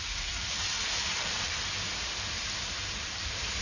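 A ladleful of hot water hitting a hot frying pan of baby cuttlefish and tomatoes: a sudden burst of steam and sizzling about a second in, settling into a steady sizzle.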